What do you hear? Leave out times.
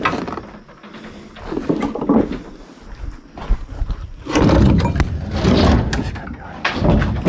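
Scrap being handled: knocks, clatters and thuds come in several bursts.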